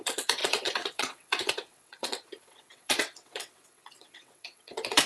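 Typing on a computer keyboard: a quick run of keystrokes for about two seconds, then scattered single key clicks, then a short flurry of keys near the end.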